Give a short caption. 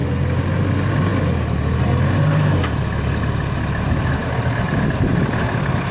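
Toyota Land Cruiser HZJ105's 4.2-litre six-cylinder diesel engine running under load as the truck crawls over rutted, steep dirt track.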